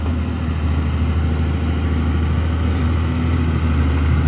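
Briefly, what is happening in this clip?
Ford Cargo water tanker truck's diesel engine running as the truck drives slowly closer, growing steadily louder.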